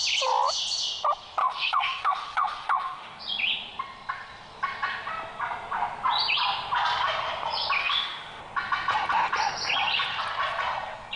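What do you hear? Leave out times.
Turkey calls: long runs of quick, evenly spaced yelping notes, repeated through most of the stretch, of the kind heard on a spring turkey hunt.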